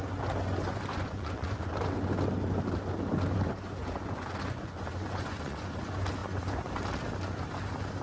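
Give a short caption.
Outboard motor of an aluminium jon boat running steadily at cruising speed, under wind buffeting the microphone and water rushing and slapping against the hull. The noise swells louder a few times.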